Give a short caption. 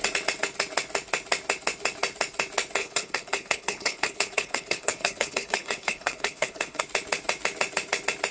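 Small vacuum (flame-licker) model engine running with a rapid metallic clicking: three short spells that start suddenly and die away.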